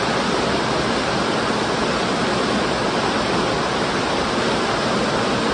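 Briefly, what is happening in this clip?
Steady rushing of a creek or river, an even noise that holds level throughout.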